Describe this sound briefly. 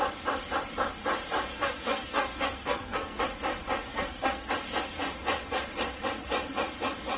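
Steam locomotive chuffing from a sound-equipped HO-scale Union Pacific steam locomotive: an even beat of hissing exhaust chuffs that fades in and grows steadily louder as the train approaches.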